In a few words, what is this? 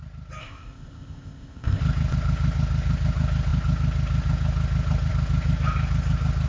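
diesel engine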